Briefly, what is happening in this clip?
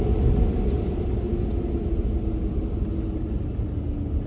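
Low, steady rumble of a car's engine and road noise, with a faint tone that slowly drops in pitch as the sound gradually eases off.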